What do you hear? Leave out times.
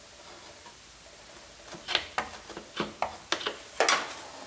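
Hot plastic-welder tip scraping and tapping against the plastic of a headlight housing as it melts the cracked mounting tab. Irregular light clicks and scrapes come in clusters, with a faint steady hum underneath at times.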